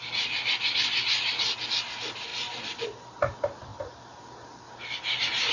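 A foam ink-blending dauber rubbed in quick strokes over paper, making a soft, scratchy swishing. About halfway through it stops for a few light taps as the dauber is reloaded on an ink pad, and the rubbing starts again near the end.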